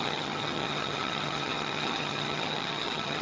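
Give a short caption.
Steady, high-pitched whine of jet turbine machinery on an aircraft flight line.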